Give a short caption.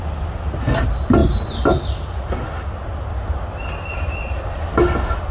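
Wooden knocks as pine lumber boards of a box frame are shifted and set down on a wooden deck.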